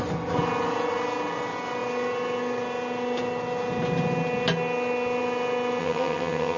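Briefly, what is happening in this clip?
Hydraulic coir pith block press running: a steady hum of its electric motor and hydraulic pump.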